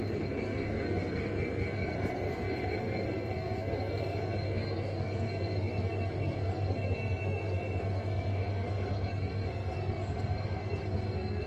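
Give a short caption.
WDP4B diesel-electric locomotive running as it moves slowly past at close range: a steady, heavy low engine rumble with a high whine held over it throughout.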